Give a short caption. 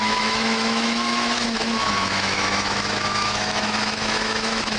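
Ford Fiesta race car's engine heard from inside the stripped cabin, running hard under acceleration.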